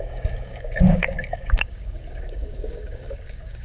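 Muffled water sound heard with the microphone underwater, with a few short bubbling gurgles about one to two seconds in.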